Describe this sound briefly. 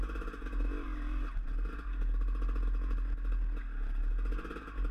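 Dirt bike engine heard from a helmet-mounted camera while riding over a rocky creek-bed trail, the engine note rising and falling with the throttle.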